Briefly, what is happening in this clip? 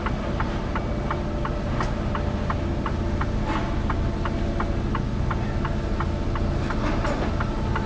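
Cab interior of a Mercedes-Benz Actros truck.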